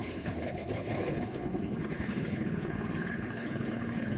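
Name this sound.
outboard motor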